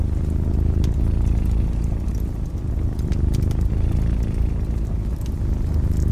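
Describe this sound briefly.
A cat purring in a steady low rumble, with a wood fire crackling over it in scattered sharp pops.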